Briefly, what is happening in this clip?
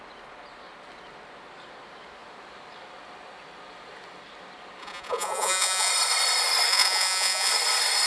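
Locomotive-hauled passenger train coming into a curved station track.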